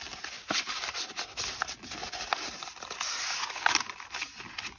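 Paper handling: light rustling with scattered small clicks and taps as paper bills and cash envelopes are sorted and moved.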